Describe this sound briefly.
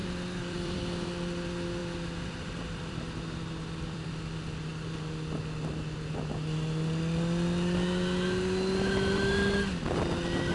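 Motorcycle engine pulling away from a stop.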